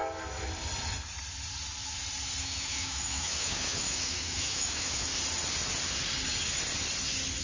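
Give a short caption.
Amtrak passenger train, led by GE P42DC locomotives, passing close at speed.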